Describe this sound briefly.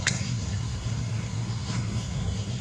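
Outdoor insect drone, a steady high thin buzz, over a low steady rumble.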